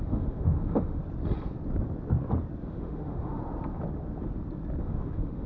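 Wind buffeting the microphone over a low rumble of choppy sea against an inflatable boat, with scattered light knocks.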